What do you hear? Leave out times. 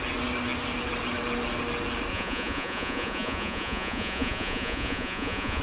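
Mountain bike rolling on pavement: the knobby tyres hum at a steady pitch over wind rumble on the mic.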